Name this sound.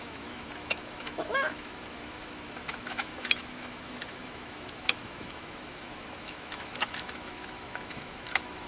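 tool clicks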